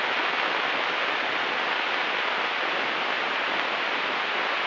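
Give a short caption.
Steady, faint hiss of a light aircraft's intercom audio feed, with no clear engine note.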